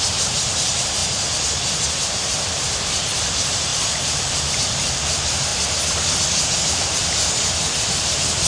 Shangying Street, Xiangshan District, Hsinchu City, Taiwan - Insects at Grasslands Meadow
Cicadas and other insects in the meadow area, at the southeast end of Grasslands park. Some insects occasionally make a high-pitched chiming sound. Stereo mics (Audiotalaia-Primo ECM 172), recorded via Olympus LS-10.
10 August, ~19:00